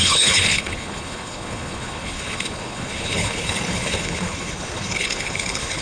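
Radio-controlled scale rock crawler's tyres crunching and scraping over dirt, dead leaves and stones close by. The sound is loudest in the first second, then fainter and patchy.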